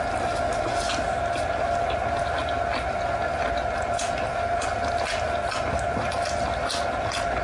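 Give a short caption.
Close-miked eating of braised pork.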